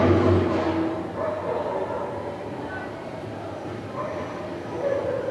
Rishikesh, Indoa, North Indian Wedding
night time, just make some noise
Rishikesh, Uttarakhand, India